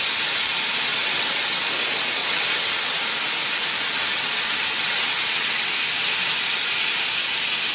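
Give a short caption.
6000 W fiber laser cutter slicing 25 mm aluminium plate: a steady, high hiss from the cutting head's gas jet blowing through the cut.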